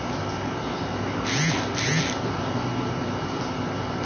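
Steady background hum and hiss of a room, with two short hissing bursts a little past the middle.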